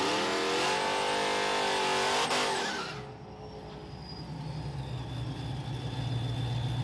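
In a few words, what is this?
truck engine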